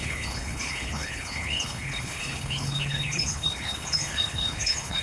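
Several songbirds singing, many short chirps and trills overlapping, over a steady low background rumble.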